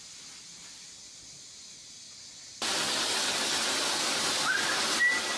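Shower water starting about three seconds in: a sudden, steady hiss of spray. Near the end, a person whistles a few notes over it.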